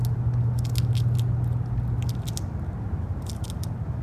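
A fox squirrel gnawing and crunching food held in its paws: short bursts of crisp crunching clicks about once a second. Under it is a steady low hum that stops a little past halfway.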